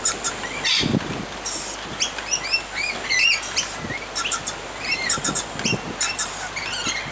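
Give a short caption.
Many short, overlapping bird chirps and calls from a mixed flock of rainbow lorikeets, a scaly-breasted lorikeet and noisy miners feeding on the ground, with a couple of brief low thumps.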